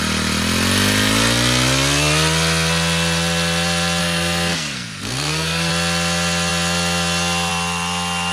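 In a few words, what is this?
brush cutter engine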